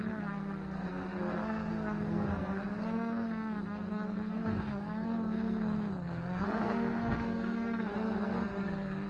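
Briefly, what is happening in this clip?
F450 quadcopter's motors and propellers hovering, a steady buzz whose pitch wavers up and down as the flight controller corrects.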